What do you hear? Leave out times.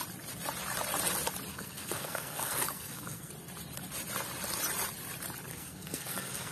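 Wet, gritty dirt crumbled and squeezed by hand, its grains trickling and splashing into a basin of water, with a couple of sharper crunches.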